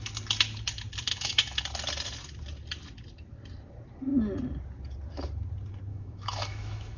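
Crunching bite into a deep-fried spring roll, its fried wrapper still crisp: a quick run of crackles for about two and a half seconds, then a few single crunches while chewing.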